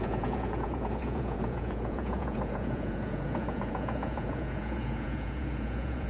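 Diesel engine of a loaded dump truck running steadily at low speed, with a low hum and a fast, even clatter.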